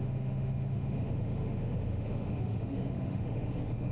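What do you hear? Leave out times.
Class 14 diesel-hydraulic locomotive's Paxman Ventura V6 diesel engine running under power, heard from inside the cab as a steady, loud low drone.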